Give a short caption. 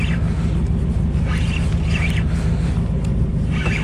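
Boat engine running at idle, a steady low drone.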